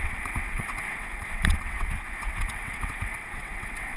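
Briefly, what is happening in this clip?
Mountain bike rolling over a rough, broken gravel track: a steady low rumble of tyres and wind on the camera, with irregular sharp clicks and rattles as the bike jolts over bumps.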